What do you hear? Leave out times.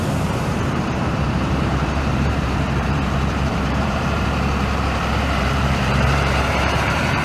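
Caterpillar 3116 six-cylinder turbo diesel of a school bus running.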